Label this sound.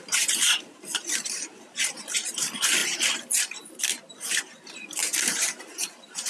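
plastic wire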